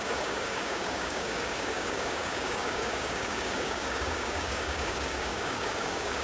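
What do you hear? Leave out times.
Shallow river flowing over and around rounded boulders in a riffle: a steady, even rush of water.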